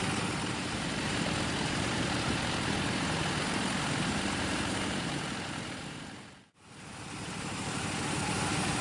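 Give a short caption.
Band sawmill running, its blade cutting lengthwise through a teak log: a loud, steady machine noise.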